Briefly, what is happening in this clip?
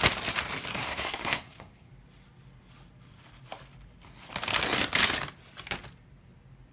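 Brown paper bag rustling and crinkling as a cat paws at it, pounces on it and pushes its head inside.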